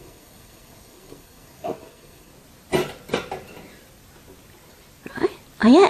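Wire cage clinking and rattling a few times as its door and bars are handled, the sharpest knocks about three seconds in. Near the end a short voice sound with a rising pitch.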